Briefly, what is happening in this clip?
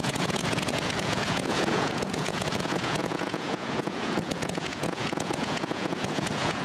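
Aerial fireworks shells bursting in a dense, continuous barrage, the reports and crackle running together with no pause.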